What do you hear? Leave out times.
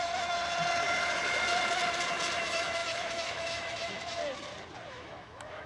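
Fast electric RC model race boat running at speed, a high-pitched motor and propeller whine.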